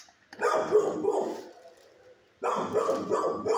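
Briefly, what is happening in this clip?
Dog barking in three loud bouts.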